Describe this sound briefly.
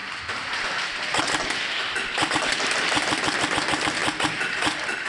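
Electric airsoft guns firing in repeated rapid bursts, with BBs smacking against wooden and plywood barricades. The bursts come on and off.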